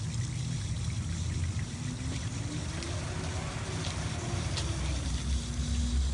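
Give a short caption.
Water from a garden hose trickling and pouring through small channels dug in clay soil, over a steady low rumble.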